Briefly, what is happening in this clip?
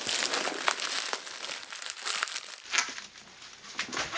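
Bubble wrap crinkling and crackling as bubble-wrapped lenses are handled and lifted out of a cardboard box.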